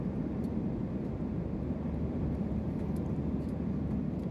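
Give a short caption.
Steady low roar of jet engines and airflow heard inside an airliner's cabin in flight.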